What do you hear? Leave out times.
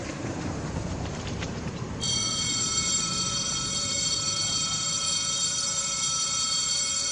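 A car drives over the level crossing.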